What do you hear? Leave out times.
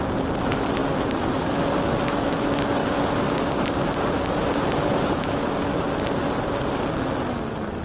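Precision Aerobatics Extra 260 model plane's electric motor and propeller spooling up for takeoff.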